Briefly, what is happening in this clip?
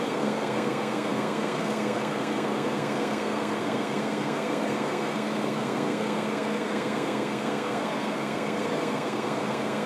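Steady hum and hiss of room air conditioning: an even rush of air with a constant low tone beneath it.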